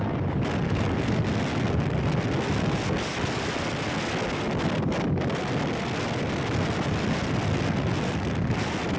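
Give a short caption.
Wind buffeting the microphone on a moving motorcycle: a loud, steady rush of noise with no breaks.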